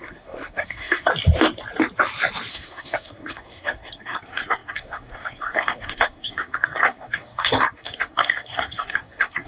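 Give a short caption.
Close-miked chewing and biting: a continuous run of short mouth clicks and smacks.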